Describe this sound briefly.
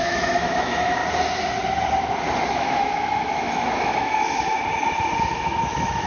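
Taipei Metro Bannan line train pulling out of the station.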